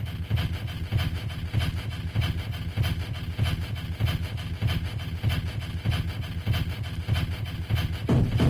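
Hardcore gabber techno: fast, heavily distorted kick drums hitting in a steady rhythm with a buzzing low drone. A fuller mid-range layer joins about eight seconds in.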